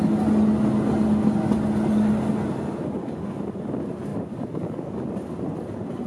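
Passenger train running along the track, heard from an open carriage window: a steady rumble with a hum that stops about two and a half seconds in, leaving a quieter, rattling rumble.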